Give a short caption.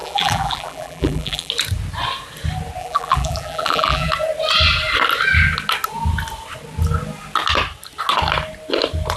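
A person chewing crunchy clay close to the microphone.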